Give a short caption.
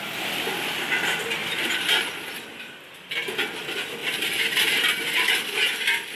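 Tractor pulling a disc harrow through the soil: a dense metallic clanking and rattling of the harrow discs.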